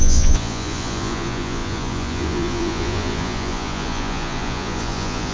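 Volvo B7TL bus standing with its engine running and its cooling fan giving the steady vacuum-cleaner-like 'hoovering' drone. A loud low rumble cuts off suddenly about half a second in, leaving the steadier drone.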